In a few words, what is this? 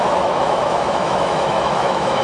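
train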